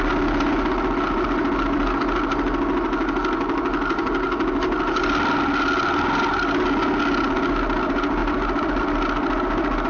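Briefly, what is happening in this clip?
A 125 cc trail motorcycle's engine idling steadily, heard close up from the bike's own handlebar camera.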